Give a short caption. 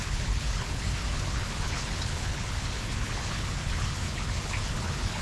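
Heavy rain falling steadily.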